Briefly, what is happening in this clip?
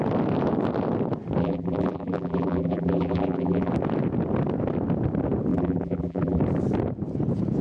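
Strong wind buffeting the camera's microphone in loud, uneven gusts.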